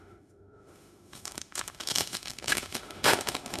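Foil wrapper of a 2024 Topps Pro Debut trading-card pack being torn open and crinkled, a run of sharp crackles starting about a second in.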